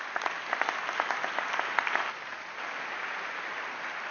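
Large audience applauding, with sharp individual claps standing out over the first two seconds before the applause settles into a steady patter that slowly fades.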